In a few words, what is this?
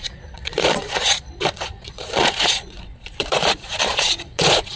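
knife cutting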